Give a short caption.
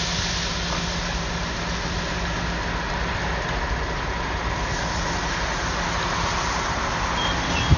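Class 56 diesel locomotive's Ruston-Paxman V16 engine running with a steady low drone as it moves slowly with its wagons.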